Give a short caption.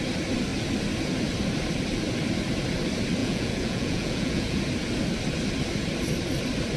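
Steady wind rumble on the microphone, a low, gusty noise that holds at the same level throughout.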